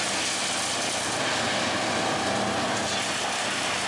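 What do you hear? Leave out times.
Engine of a tow-behind wood chipper running steadily and loudly, a constant drone with no break.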